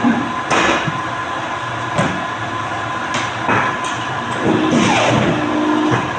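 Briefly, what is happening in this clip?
Polar 115 guillotine paper cutter running with a steady hum. A handful of sharp knocks and a scraping slide come over it as paper stacks are shoved along and squared on its table.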